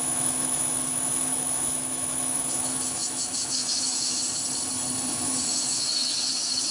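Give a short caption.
Chinese mini lathe running steadily with a high-pitched whine while a 1.5 mm carbide grooving insert plunges into a spinning brass bar.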